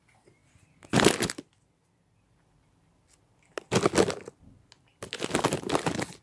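Bread being torn apart by hand, its crust crackling and crunching in three bursts, the last the longest.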